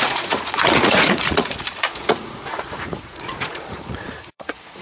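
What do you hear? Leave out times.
Rusty metal being cut and worked loose under a car: irregular sharp cracks, clanks and scraping from the strap holding a Toyota Cressida's gas tank, with a few short creaks of bending metal.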